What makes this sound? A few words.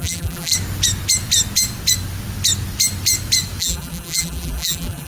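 birds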